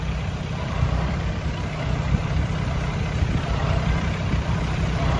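Small utility vehicle driving slowly along a dirt farm track: a steady low engine drone with some bumping from the ride.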